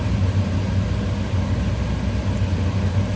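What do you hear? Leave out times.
Steady low electric hum, as of a kitchen exhaust fan or motor, running without change. Over it come a few faint pops from battered cabbage pakoras frying in hot oil.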